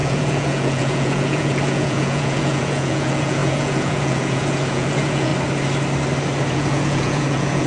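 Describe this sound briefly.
Steady electric hum of an aquarium pump running, with water bubbling and trickling in the acrylic sump.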